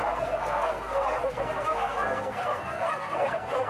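A pack of hunting dogs yelping and baying over one another in a dense, unbroken chorus of short rising-and-falling cries: the cry of dogs hunting wild boar.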